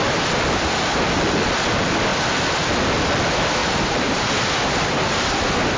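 Airspeed wind rushing over the microphone of a camera carried aboard a flying model aircraft: a loud, steady rush of noise with a faint steady high tone underneath.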